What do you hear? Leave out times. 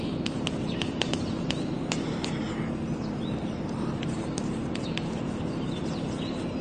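Chalk writing on a blackboard.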